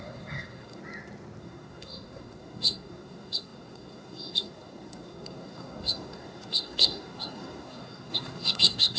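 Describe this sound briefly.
Small songbirds calling: many short, high chirps scattered throughout.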